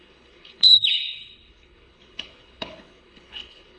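A pet monkey gives one short, high squeal that drops quickly in pitch, about a second in, followed by a few light knocks.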